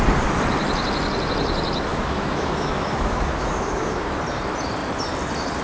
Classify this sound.
Soundscapes > Urban